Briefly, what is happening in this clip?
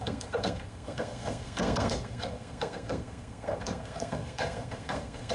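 Screwdriver clicking and scraping on a circuit breaker's terminal screw while a surge protector lead is tightened down, with small irregular knocks of handling.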